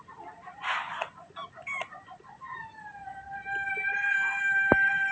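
A rooster crowing once in the background: a single long, drawn-out crow of about three seconds that begins a little over halfway through, dipping in pitch at its start and then held steady. Soft clicks and a short rustle come before it.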